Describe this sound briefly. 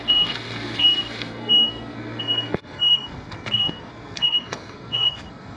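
Forklift's warning alarm beeping steadily.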